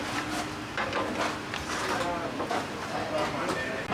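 Background voices and chatter in a busy restaurant kitchen, fainter than close speech, with a few short knocks about a second in and again near the end.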